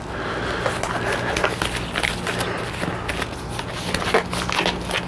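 Black disposable gloves being pulled on and worked down over the fingers: a run of small, sharp snaps and crinkles from the stretched glove material, busiest from about half a second in.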